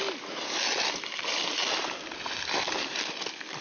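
Footsteps crunching on dry leaf litter and brushing through grass and scrub, about one step a second.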